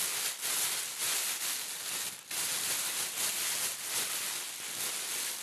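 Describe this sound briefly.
Hands digging and rummaging through a bed of small white polystyrene foam beads: a dense, continuous crackling rustle, broken by a few brief pauses.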